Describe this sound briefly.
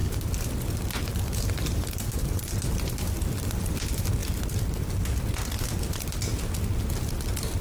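Fire crackling: frequent, irregular sharp pops and snaps over a steady low rumble of burning.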